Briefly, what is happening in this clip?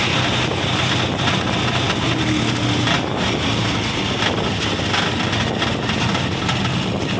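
A moving vehicle's engine running steadily with a low hum, mixed with a continuous rush of tyre and road noise while the vehicle drives up a winding road.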